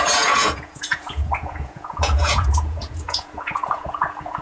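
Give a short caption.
A kachori deep-frying in hot oil in a metal kadhai, the oil crackling and sizzling with many small pops. A metal slotted spoon scrapes and knocks against the pan.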